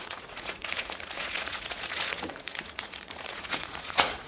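Plastic packaging and cardboard crinkling and crackling as hands unwrap a parcel, with a louder crackle about four seconds in.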